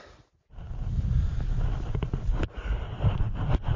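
Wind rumbling on the microphone, a loud low buffeting that starts about a second in, with a couple of sharp clicks later on.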